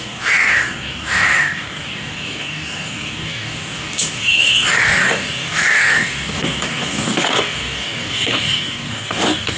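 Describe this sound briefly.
Crow cawing repeatedly.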